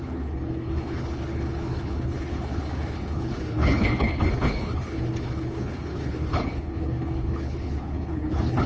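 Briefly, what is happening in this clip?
Komatsu hydraulic excavator's diesel engine running steadily, with several spells of rapid, rhythmic metallic clanking laid over it.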